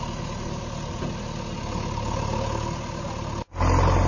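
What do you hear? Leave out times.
Heavy vehicle engine sound running steadily, laid over the toy footage.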